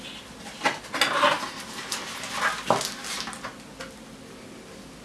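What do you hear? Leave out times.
Cardboard lens box being opened by hand: flaps scraping, rubbing and tapping.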